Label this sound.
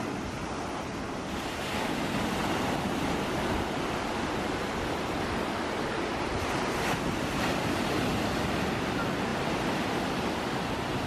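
surf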